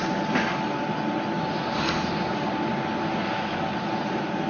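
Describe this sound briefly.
Dump truck's diesel engine running steadily while pouring out thick black exhaust smoke, heard as a steady noise with a faint hum.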